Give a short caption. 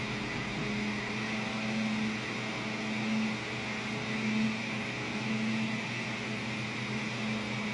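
Countertop blender running steadily at speed, mixing a liquid cake batter of tangerine, eggs, oil and sugar.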